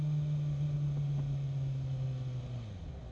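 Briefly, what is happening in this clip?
Kawasaki ZX-6R's inline-four engine running at a steady pitch while cruising.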